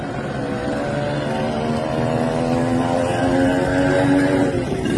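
A steady, droning motor hum whose pitch holds with only small shifts, growing louder past the middle.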